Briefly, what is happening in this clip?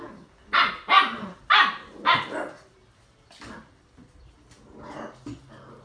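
Six-week-old Old English Sheepdog puppies barking at play.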